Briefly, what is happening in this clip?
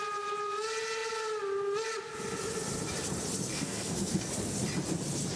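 Steam whistle of the Harz narrow-gauge 2-10-2 tank locomotive 99 7245-6.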